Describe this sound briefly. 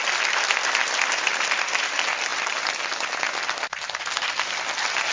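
A crowd applauding.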